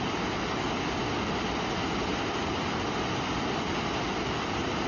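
Cummins Falls, a tiered waterfall, rushing steadily: an even, unbroken wash of falling-water noise.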